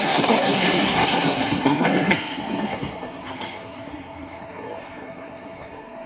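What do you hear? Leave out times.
LHB passenger coaches passing close at speed: a steady loud roar of wheels on rail with clickety-clack over the rail joints.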